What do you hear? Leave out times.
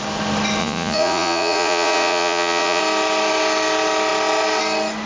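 Five-chime Nathan K5LA air horn on an EMD FL9 diesel locomotive blowing a chord.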